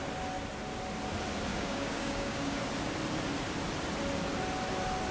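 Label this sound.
stream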